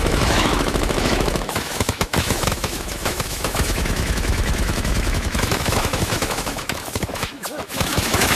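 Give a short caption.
Film sound of F4U Corsair fighters strafing.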